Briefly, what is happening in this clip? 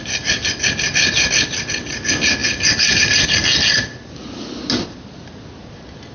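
Small hand file scraping back and forth on the crown race seat of a chromed bicycle fork, in spells of quick strokes with pauses between them. The seat is being filed down so the headset's lower race will fit on.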